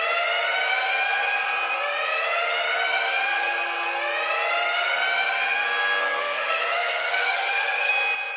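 Loud siren-like wailing: a pitched tone rising in overlapping sweeps about every two seconds, dropping off near the end and fading away.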